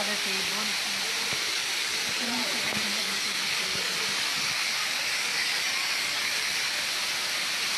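Steady rushing hiss of a waterfall, with faint voices of people talking under it and a single click about two and a half seconds in.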